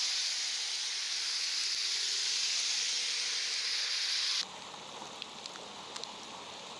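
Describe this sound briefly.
Heavy thunderstorm rain hissing, with spray from tyres on the waterlogged highway, changing abruptly several times. In a quieter middle stretch with scattered ticks of drops, storm water gushes up around a manhole cover because the sewer cannot take the flash rainfall.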